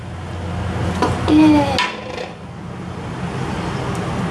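A chef's knife cutting through watermelon and knocking against a wooden cutting board, two sharp knocks about a second apart.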